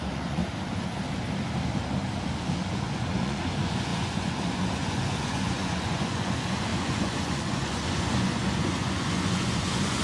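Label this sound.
combine harvester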